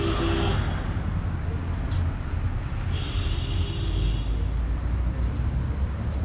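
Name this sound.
street traffic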